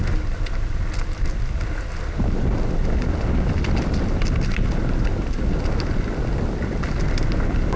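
Wind rushing over the microphone as a homemade chain-driven geared unicycle is ridden over dirt, with scattered clicks and rattles from its drive chain and wheel. The rumble gets fuller about two seconds in.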